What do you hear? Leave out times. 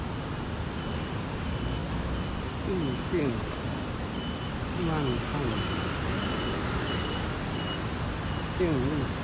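Steady road traffic at a busy city intersection, with cars, a bus and scooters passing.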